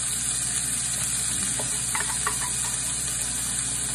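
Onions, bell peppers and crumbled plant-based sausage frying in a pan: a steady sizzling hiss, with a few soft ticks about halfway through as diced potatoes are added.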